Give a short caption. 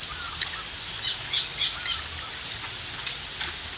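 Small birds chirping in quick clusters of short, high notes, with a few sharp crisp clicks later on.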